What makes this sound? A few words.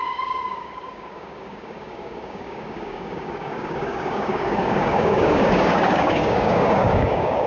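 steam train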